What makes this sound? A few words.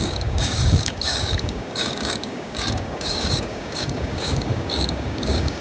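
fishing reel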